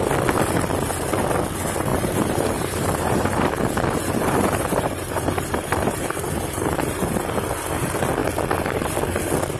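Steady wind rushing over the microphone of a moving road vehicle, mixed with the low rumble of its running engine and tyres on asphalt.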